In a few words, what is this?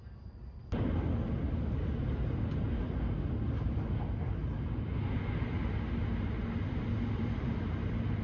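train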